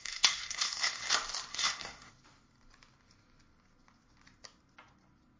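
Plastic wrapper of a hockey card pack being torn open and crinkled for about two seconds, then only a few faint ticks of cards being handled.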